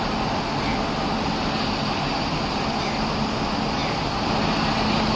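WAP-7 electric locomotive standing at the platform with its equipment running: a steady hum over an even rushing noise.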